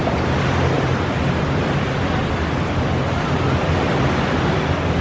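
Steady rushing beach ambience of surf and wind buffeting the microphone, even throughout with a low rumble and no distinct events.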